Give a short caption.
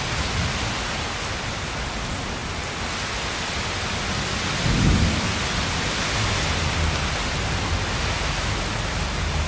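Steady rain with thunder.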